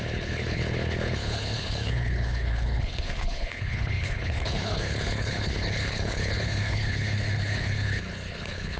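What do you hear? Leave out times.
Motorcycle engine running at road speed, with wind noise over the microphone. The engine's pitch shifts up and down several times.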